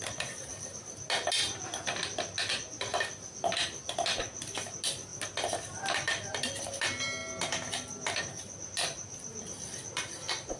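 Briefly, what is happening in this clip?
Metal spoon scraping and knocking against the inside of a stainless steel mixer-grinder jar as ground carrot is scraped out onto a plate: irregular clinks and taps.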